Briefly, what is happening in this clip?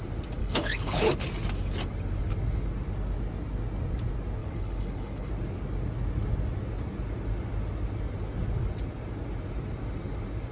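Steady low rumble of a car's tyres and engine heard inside the cabin while driving on a snow-covered road.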